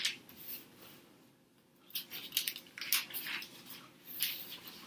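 Thin Bible pages being leafed through, a faint rustling of paper: a quick flurry at the start, a short lull, then a run of page turns from about two seconds in.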